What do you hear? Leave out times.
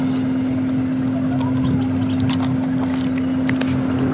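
Scattered light clicks and ticks of maize cobs being handled and turned on a wire grill over a charcoal stove, over a steady low hum.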